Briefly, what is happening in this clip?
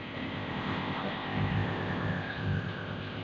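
Suzuki Satria FU 150's single-cylinder four-stroke engine running steadily on its stand, freshly rebuilt and running smoothly.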